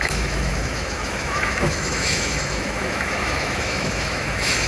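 Steady outdoor background hiss with one sharp click shortly after the start and a few faint rustles.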